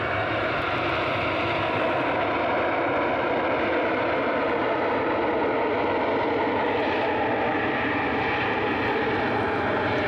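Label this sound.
jet engine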